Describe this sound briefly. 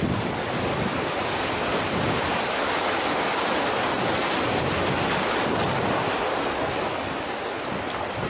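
Wind buffeting the microphone over the wash of sea water.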